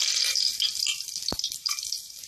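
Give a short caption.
Whole spices such as cinnamon and star anise sizzling in hot oil in a pressure cooker.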